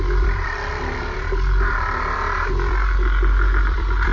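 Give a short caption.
VibroSculpt handheld electric massager running with its head against bare skin.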